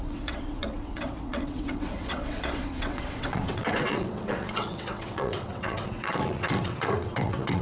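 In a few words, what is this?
rust scraping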